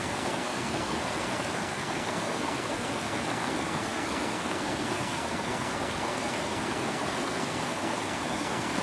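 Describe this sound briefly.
Small forest waterfall cascading over rock ledges into a shallow pool: a steady, unbroken rush and splash of water.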